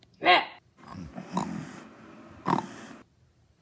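Pug dog close to the microphone: a short call about half a second in, then a couple of seconds of noisy snuffling breath with two more short calls, stopping a little after three seconds.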